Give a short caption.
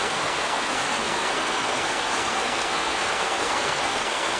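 Shallow rocky river rushing over stones and around mossy boulders: a steady, even rush of water that swells a little for a moment late on.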